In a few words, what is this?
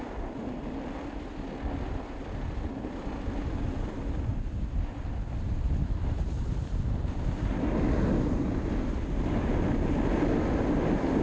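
wind noise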